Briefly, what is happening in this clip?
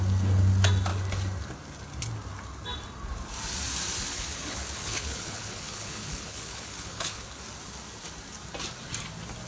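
Seasoned jerk chicken sizzling as the pieces are laid on the grate over a hot coal fire, with sharp clicks of metal tongs on the steel bowl and grill.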